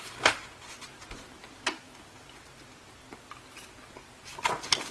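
Light handling noise from a Blu-ray steelbook case and its paper digital-code insert being taken out: a few faint clicks and rustles early on, a quiet stretch, then a cluster of clicks near the end.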